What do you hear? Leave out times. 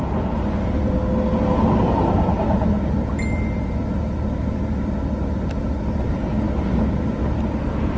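Strong wind blowing across the microphone in a steady low rumble, with highway traffic passing close by. The sound swells several times as vehicles go past.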